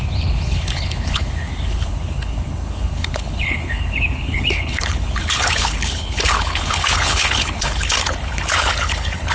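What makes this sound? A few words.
splashing water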